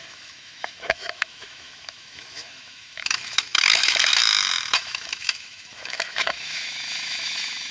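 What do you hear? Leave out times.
Muffled running noise of motorcycles moving slowly in a crowded group, picked up by a camera mounted on one of the bikes, mostly a steady hiss.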